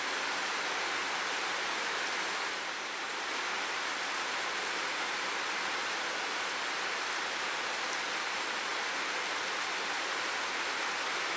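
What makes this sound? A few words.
rain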